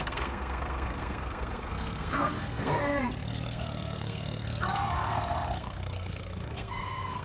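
Tractor diesel engine idling steadily, with a few short pitched cries over it.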